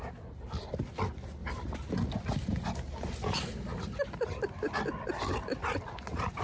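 Great Dane puppy and Golden Retriever play-wrestling: an irregular run of snorts and grunting play noises, with a few short higher-pitched whines about four and a half seconds in.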